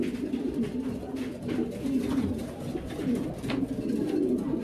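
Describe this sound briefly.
Many domestic pigeons cooing continuously, their calls overlapping into a steady chorus.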